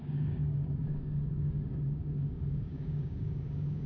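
Ford 6.0-litre Power Stroke turbo-diesel V8 idling, a steady low drone heard from inside the cab.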